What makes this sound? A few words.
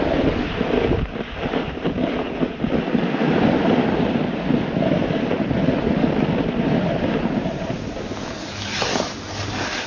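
wind noise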